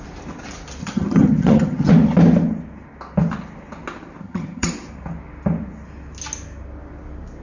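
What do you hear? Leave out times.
A motorcycle's plastic airbox being pushed and worked into place by hand.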